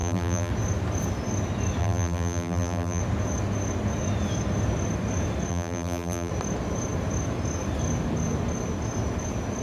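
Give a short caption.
A cricket chirping steadily, a long even run of short high chirps, over a low steady background hum.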